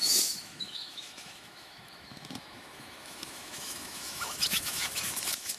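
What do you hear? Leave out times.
Outdoor roadside ambience.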